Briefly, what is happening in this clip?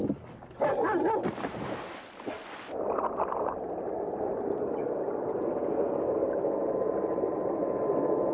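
Brief clatter of dive gear.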